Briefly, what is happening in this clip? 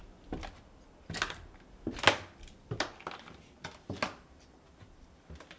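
Footsteps going down wooden stairs littered with broken drywall and ceiling debris.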